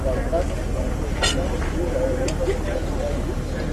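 Indistinct background chatter of people's voices, with a steady low hum underneath.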